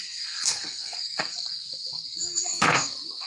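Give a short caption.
A large knife chopping through plucked poultry onto a wooden cutting board.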